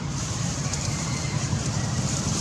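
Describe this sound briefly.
Steady, low rumbling outdoor background noise.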